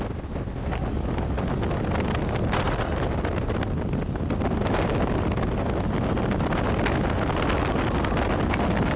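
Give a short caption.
Wind rushing over the microphone of a camera on a moving motorcycle trike, over the trike's running engine and road noise.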